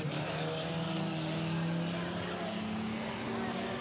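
Banger racing cars' engines running hard around the track, several engines at once with pitches that rise and fall against each other, loud and steady throughout.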